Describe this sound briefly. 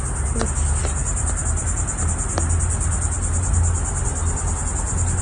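Steady high-pitched chirring of insects, a fast, even pulsing, over a low, uneven rumble.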